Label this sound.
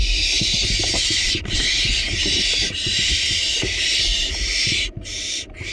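barn owl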